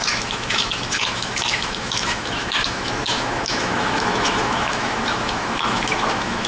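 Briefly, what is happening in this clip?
A dog eating from a stainless steel bowl.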